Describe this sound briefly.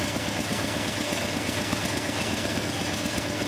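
GE AC4400CW diesel-electric locomotives, with 16-cylinder GE 7FDL diesel engines, running hard under heavy load: a loud, steady, rapid exhaust chugging from the stacks with a steady whine above it.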